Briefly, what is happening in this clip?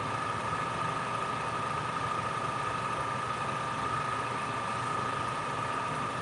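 Airbrush hissing in several separate bursts as paint is sprayed, over a steady motor hum with a constant whine.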